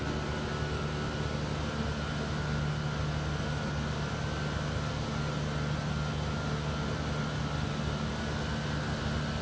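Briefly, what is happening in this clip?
Bank of Vacon NXP 900 kW variable-frequency drive cabinets running, their cooling fans rushing with a steady low hum and a thin, higher whine over it.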